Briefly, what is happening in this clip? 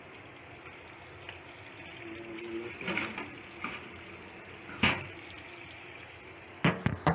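Kitchen tap running into a stainless steel sink while spider conch meat is rinsed and rubbed clean by hand, with some handling clatter.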